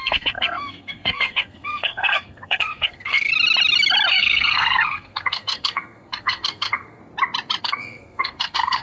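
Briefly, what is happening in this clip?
Common moorhen calling.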